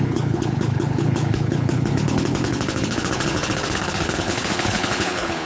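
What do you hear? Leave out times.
Yamaha F1ZR's 110 cc two-stroke single running through an original AHM (Ampang Hoong Motor) exhaust: it idles.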